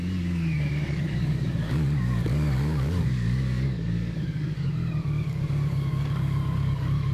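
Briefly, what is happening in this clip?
BMW K100 1000cc inline-four engine of a trophy kart revving up under acceleration.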